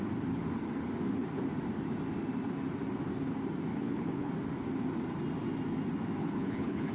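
Steady low rumble of background noise, even throughout.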